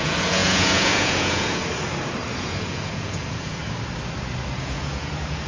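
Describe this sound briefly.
Road traffic at a busy roundabout: cars and pickups driving round and past close by, their engines rising and falling in pitch as they slow and pull away, with tyre noise. About five vehicles pass loudly, swelling and fading over the ongoing traffic.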